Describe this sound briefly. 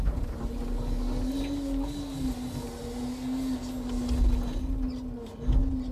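Timber truck's diesel engine running steadily, its pitch wavering slightly up and down, with several heavy low thumps.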